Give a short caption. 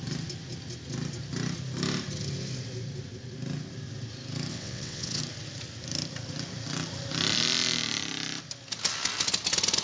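Motorcycle engine idling, its speed wandering up and down.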